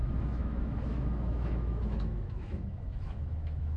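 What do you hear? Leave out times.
Boat's motor running with a steady low hum.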